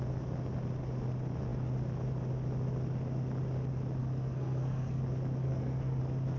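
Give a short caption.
Kawasaki Z650 motorcycle engine running at a steady cruise, with wind rushing past the microphone.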